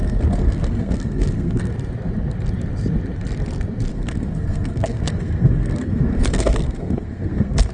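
Ride noise from a moving scooter: a steady rumble of wind and wheels on pavement, with scattered clicks and knocks. A cluster of sharp knocks comes about two-thirds of the way through.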